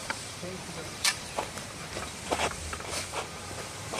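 Scattered sharp metallic clicks and knocks from a SALA hand-crank rescue winch on a tripod as rope is fed into it, the loudest single click about a second in and a quick cluster past the halfway point.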